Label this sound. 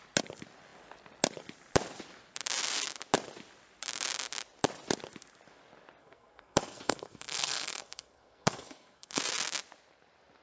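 fireworks cake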